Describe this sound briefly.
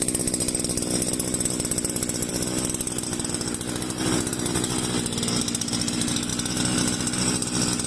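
Scheppach BCGT4250 brush cutter's 42.7 cc two-stroke engine running on its first start.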